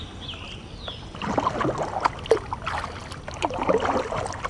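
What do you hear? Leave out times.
Kayak paddle strokes dipping into slow river water, splashing and dripping in an uneven rhythm.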